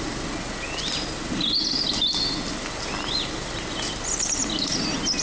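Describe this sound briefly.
Several songbirds singing and calling at once: short chirps, trills and whistled phrases coming and going throughout, over a low steady rushing background.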